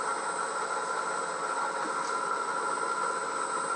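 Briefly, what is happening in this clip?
Bridgeport vertical milling machine running.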